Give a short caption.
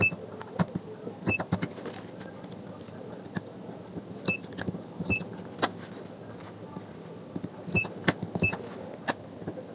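Handheld battery spot welder firing a series of irregularly spaced sharp snaps as nickel strip is welded onto 18650 lithium-ion cells. Short high beeps come in among the snaps.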